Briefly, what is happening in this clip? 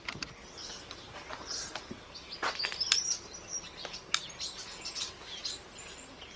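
Small birds chirping in short, scattered, irregular calls over faint outdoor background noise.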